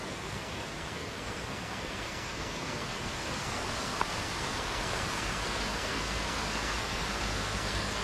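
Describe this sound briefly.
Steady rushing of wind over the microphone, with tyre noise, on a moving bicycle.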